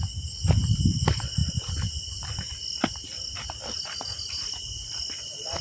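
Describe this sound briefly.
Night insects, crickets, chirping in a steady, high, rapidly pulsing trill.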